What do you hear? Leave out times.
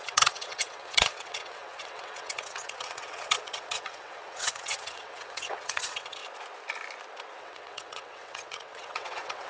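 Irregular metal clicks, clinks and light knocks of a piston being set and clamped in a four-jaw chuck on a milling machine's rotary table, with the chuck key turned and the piston lined up under the spindle.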